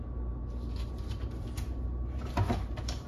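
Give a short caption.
Paper rustling with a few light clicks and taps as a printed sheet and backing are fitted into a black poster frame.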